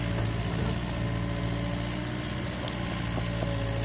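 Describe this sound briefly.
Komatsu PC45 mini excavator's diesel engine running steadily.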